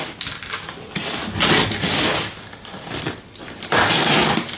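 A small blade slicing the packing tape on a cardboard box, with scraping and rustling of tape and cardboard, and two sharp knocks near the end.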